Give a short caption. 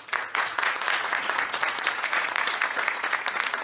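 An audience applauding, many hands clapping together.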